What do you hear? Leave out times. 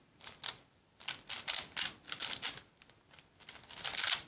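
A 3x3 speedcube being turned fast during a solve: bursts of rapid plastic clacking broken by short pauses.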